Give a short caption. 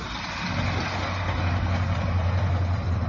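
1984 International 1754 dump truck's engine running as the truck drives a loop on gravel, pulling away and coming back.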